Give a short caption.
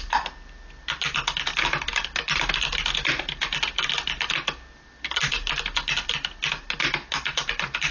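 Typing on a KBDfans Tofu 60% aluminium keyboard with lubed Tealios V2 67g linear switches, an aluminium plate and GMK keycaps.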